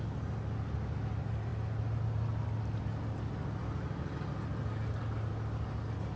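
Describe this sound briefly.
Steady low engine drone of the large car carrier ship Freedom Ace as it moves slowly past at close range.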